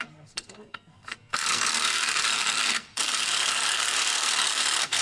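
Cordless power tool spinning out the clutch pressure plate bolts in three runs of a second or two each, with short pauses between, after a few faint clicks at the start.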